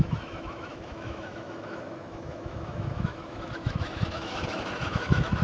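Radio-controlled 1/10-scale Axial SCX10 crawler's electric motor and gear drive whining as it crawls over rock, growing louder over the last few seconds as it comes closer. A few low thumps near the start.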